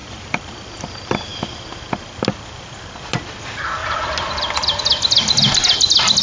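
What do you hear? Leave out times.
Wild turkey gobbling.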